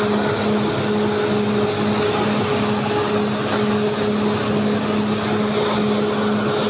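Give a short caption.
Caterpillar D6R XL bulldozer's diesel engine running steadily.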